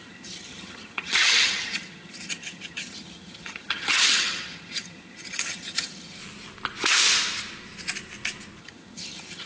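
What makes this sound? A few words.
magazine pages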